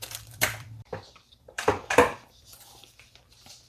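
Plastic bags and packaging rustling and crinkling as they are handled, in a few short bursts, the loudest about two seconds in.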